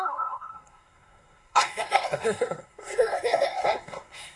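A young girl giggling in two bursts, about two and three seconds in. Before that, a bell-like chime rings and fades out within the first second.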